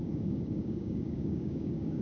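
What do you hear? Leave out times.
Steady cabin noise of a Boeing 737-700 in flight: its CFM56-7B turbofan engines and the airflow over the fuselage make a deep, even rumble that holds constant.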